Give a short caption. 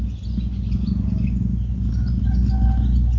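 Mother cat purring steadily while a kitten tries to nurse at her belly.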